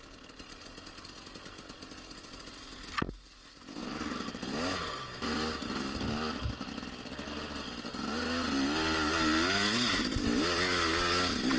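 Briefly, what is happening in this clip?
2014 KTM XC-W 250 two-stroke dirt bike engine running at low revs and blipping the throttle.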